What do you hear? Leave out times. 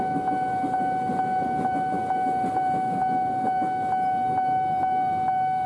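Railway level-crossing warning alarm sounding one steady, unbroken high tone with faint regular ticks, over a low rumble.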